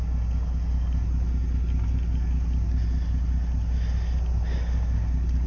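A sportfishing boat's engine running with a steady, even low drone.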